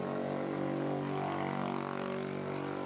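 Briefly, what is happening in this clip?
Short, sharp whistled calls from a caged Asian fairy-bluebird, given singly and in quick groups of two or three.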